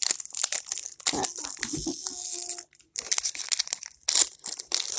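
Pokémon trading-card booster pack wrapper crinkling and being torn open by hand, in quick irregular crackles with a brief pause about three seconds in.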